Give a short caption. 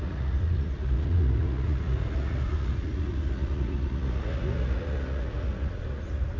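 Motor vehicle engine hum with traffic noise.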